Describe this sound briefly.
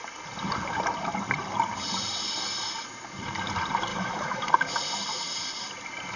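Scuba diver breathing through a regulator underwater.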